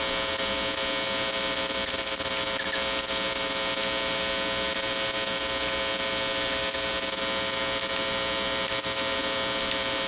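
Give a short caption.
VLF natural radio received on a modified Technics SA-350: sferics from lightning hundreds of miles away, heard as irregular crackles and pops with a few louder ones scattered through. Under them runs a steady mains hum from power-line interference.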